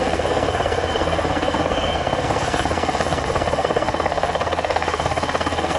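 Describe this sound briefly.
Airbus NH90 TTH helicopter's twin turboshaft engines and rotors running on the ground: a steady turbine whine over continuous rotor noise.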